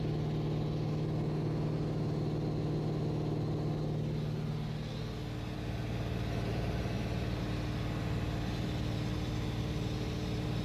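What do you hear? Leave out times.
Cockpit drone of a Cessna 400's turbocharged six-cylinder piston engine and propeller in flight, heard from inside the cabin.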